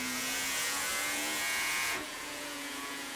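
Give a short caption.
Naturally aspirated Toyota 4A-GE four-cylinder breathing through individual throttle bodies, on a chassis dyno pull: it runs steadily at low revs.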